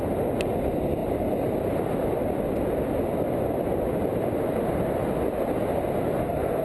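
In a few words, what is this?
wind noise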